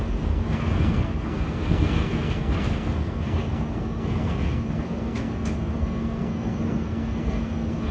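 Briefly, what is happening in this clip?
R46 subway car riding on the Q line, heard from inside the car.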